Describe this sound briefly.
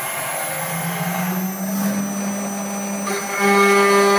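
CNC router spindle running.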